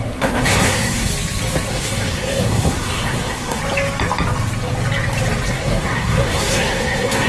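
A steady rushing hiss like a running kitchen tap, over a low hum, with a few light clicks of a plastic spatula against a ceramic plate about four seconds in.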